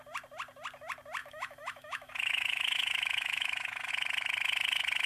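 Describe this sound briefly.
Waterslager (Malinois) canary singing.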